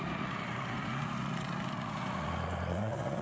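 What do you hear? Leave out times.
Engine of a tracked armoured vehicle running.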